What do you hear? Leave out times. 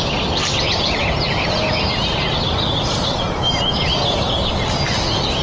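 Gloved hands kneading dough in a glass bowl: soft handling and squishing noises with occasional knocks against the bowl, over a steady background hiss with a few faint bird chirps.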